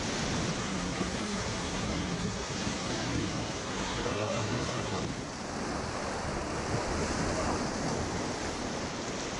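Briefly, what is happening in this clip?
Class III whitewater rapid rushing and splashing, a loud steady roar of churning river water.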